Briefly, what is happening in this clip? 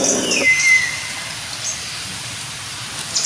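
High-pitched animal calls.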